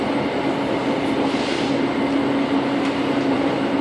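Steady running noise of a moving electric commuter train, heard inside the carriage, with a constant hum and a brief hiss about one and a half seconds in.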